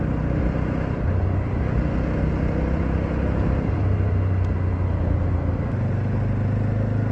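Jawa 42 2.1's single-cylinder engine running under way. Its low note shifts pitch a few times as the throttle changes, over steady wind and road noise.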